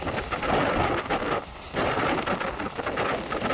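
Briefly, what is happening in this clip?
Running noise of an ICF passenger coach on the move, heard from inside: a loud, continuous rumble and rattle from the wheels and coach body.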